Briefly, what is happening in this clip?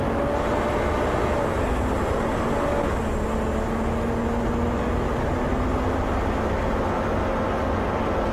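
Volvo B7TL bus's six-cylinder diesel engine running under way, heard from inside the passenger cabin.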